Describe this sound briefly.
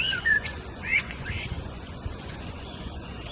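A small bird calling.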